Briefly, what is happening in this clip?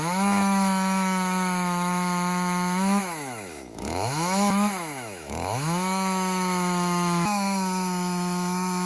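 Makita chainsaw cutting into a log, its motor speeding up and slowing down again and again, several times winding right down before picking up again.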